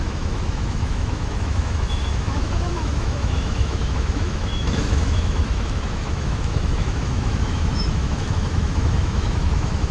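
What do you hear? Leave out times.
Congested city traffic heard from a motorcycle: a steady low rumble of engines.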